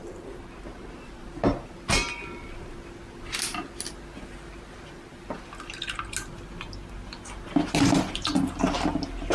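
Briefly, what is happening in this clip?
Water pouring in a steady stream into a clear plastic tub holding a Toyota 4A-GE throttle body, filling it to submerge the part and its idle speed control valve for cleaning.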